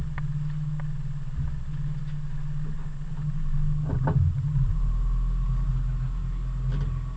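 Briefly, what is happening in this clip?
Boat's outboard motor running at low speed with a steady rumble, plus a few light knocks.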